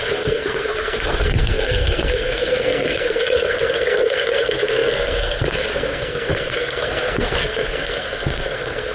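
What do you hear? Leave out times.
Creek water trickling and pouring steadily, with a few scattered thumps.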